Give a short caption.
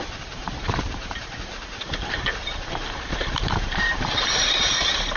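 Wind rumbling on the helmet camera's microphone, with scattered knocks and clicks from the sailboat's deck gear.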